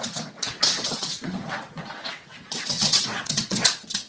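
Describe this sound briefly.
French Bulldog running and scrambling on a hardwood floor, its claws clicking and skittering in several quick bursts with short pauses between.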